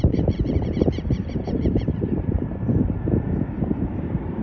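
Gusty wind on the microphone over a low rumble from a Boeing 737-800 on final approach in the distance. A bird calls rapidly, about seven short calls a second, and stops about two seconds in.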